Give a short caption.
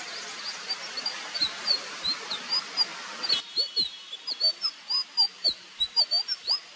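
A flycatcher singing a quick run of short, high, twisting notes, with lower sliding notes beneath.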